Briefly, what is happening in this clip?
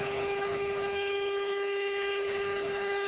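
Woodworking CNC router spindle running with a steady high-pitched whine while its bit carves a relief into a solid wood block, with a rough cutting noise underneath that swells and eases as the bit moves.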